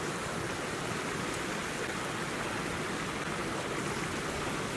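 Stream running behind, a steady, even rush of water.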